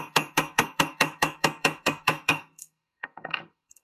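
Small riveting hammer tapping a steel dapping punch in a fast, even run of about five blows a second, flaring the end of a tube rivet on a steel bench block; each blow has a short metallic ring. The tapping stops about two and a half seconds in, followed by a brief rustle of handling.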